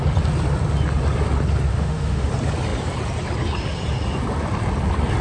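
Steady rushing wash of a fast-flowing river running high after flooding, heaviest in a low rumble.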